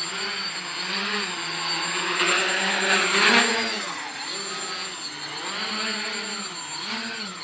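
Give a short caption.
A small quadcopter's motors and propellers whirring as it hovers low, the pitch wobbling up and down constantly as the throttle is corrected.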